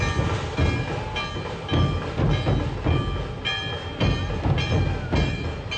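Large dhol drums of a dhol-tasha troupe beaten together in a steady, heavy rhythm, about two strong beats a second, with short bright ringing tones above the beat.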